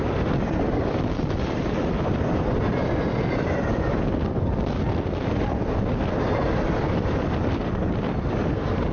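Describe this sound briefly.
Intermodal freight train of highway trailers on flatcars passing close by at speed: a steady, loud rumble and clatter of the cars' steel wheels on the rails.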